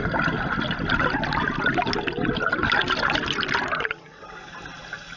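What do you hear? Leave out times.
Scuba regulator underwater.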